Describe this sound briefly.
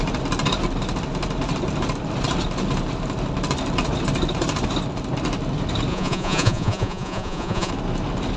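Cargo truck driving at a steady speed, its engine running evenly with tyre and road noise, heard from inside the cab.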